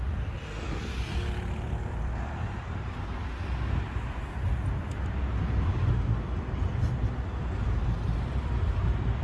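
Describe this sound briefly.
City street sound: road traffic going by, with a heavy steady low rumble.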